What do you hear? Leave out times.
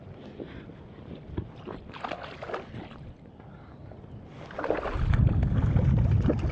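Water splashing and sloshing at the water's edge, with small clicks, under wind rumbling on the microphone.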